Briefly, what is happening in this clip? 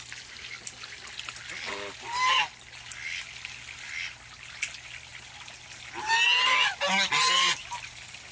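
Goose honking, several times.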